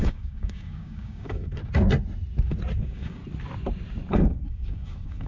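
Knocks and thumps of handling a Cadillac DeVille at its open driver's door: sharp knocks near the start and about one and a half seconds in, and a louder thump about four seconds in.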